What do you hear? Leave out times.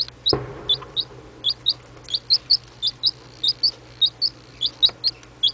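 Young chicken chick, a few weeks old, peeping repeatedly.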